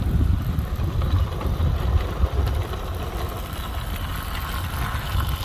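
Wind buffeting the microphone in a low, uneven rumble, with a light rattle rising near the end as a 16mm-scale model tractor locomotive and its small wagons run past close by.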